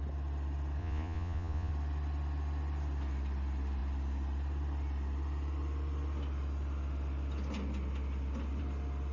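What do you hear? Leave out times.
Bobcat 743 skid steer loader's engine running at a steady speed while the machine drives and turns.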